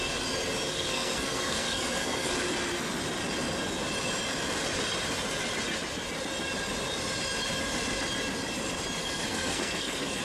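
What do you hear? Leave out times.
Empty Norfolk Southern coal hopper cars rolling past close by, their steel wheels rumbling and clattering on the rails, with a steady high wheel squeal on top.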